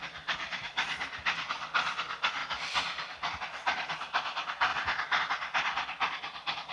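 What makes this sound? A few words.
steam locomotive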